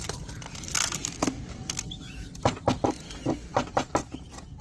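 Gravelly potting grit pours from a paper funnel into a small succulent pot, rattling onto the soil. From about halfway through, the pot is knocked sharply on the tabletop about six times to settle the mix.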